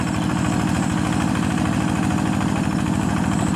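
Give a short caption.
Single-cylinder Yanmar diesel engine on a G1000 two-wheel hand tractor, running steadily under load as it pulls a moldboard plough through soft, wet paddy soil.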